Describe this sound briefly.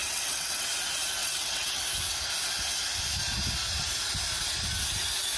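Handheld angle grinder running with its disc ground against the steel edge of a cleaver blade, sharpening it: a continuous grinding whine whose pitch drifts up and down as the disc is worked along the edge.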